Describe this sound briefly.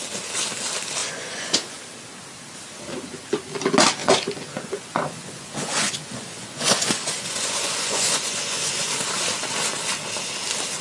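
Disposable diaper and wipes crinkling and rustling as they are unfolded and handled.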